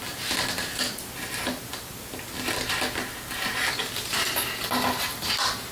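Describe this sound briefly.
X-Acto craft knife trimming the edge of a stiff paper cutout on a cutting mat: irregular scratching and scraping strokes, with light rustling of the paper and small clicks.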